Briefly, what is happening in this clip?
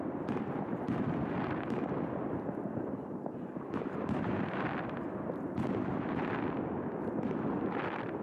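Aerial fireworks bursting in rapid succession.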